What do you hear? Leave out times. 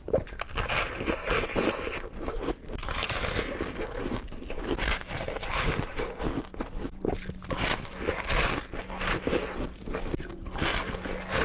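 Biting and chewing a frozen foam ice donut: dense, irregular crunching and crackling, bite after bite.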